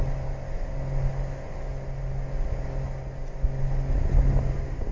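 Beechcraft Baron G58's twin six-cylinder Continental IO-550 engines and propellers running steadily at full takeoff power, heard from inside the cockpit as a constant loud drone.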